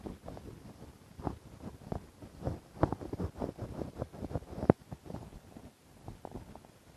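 Hand-held whiteboard eraser rubbed across a whiteboard in quick, uneven wiping strokes, with a short pause about five and a half seconds in.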